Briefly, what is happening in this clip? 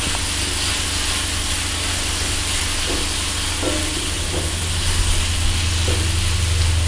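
Chopped vegetables and paneer cubes sizzling gently on a hot iron tawa while a spatula stirs them, scraping and knocking against the pan now and then.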